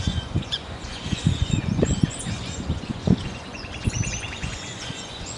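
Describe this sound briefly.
Small songbirds chirping and singing with short, high calls and trills throughout. Irregular low rumbling thumps come through.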